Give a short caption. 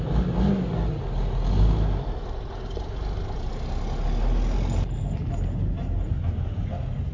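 Heavy diesel truck engine, the Cummins N14 Plus inline-six of a Western Star dump truck, running steadily while the dump body is lowered.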